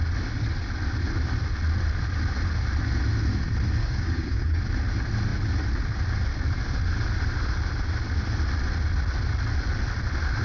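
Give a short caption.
Yamaha Ténéré adventure motorcycle cruising at a steady speed: an even engine drone with wind noise rushing over the microphone.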